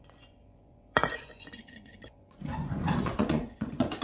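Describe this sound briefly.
Stainless steel bowls clinking and clattering on a table as they are handled and plastic markers are put on their rims.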